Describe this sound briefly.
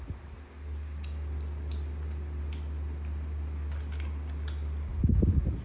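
A monkey eating boiled corn kernels by hand: faint clicks of chewing.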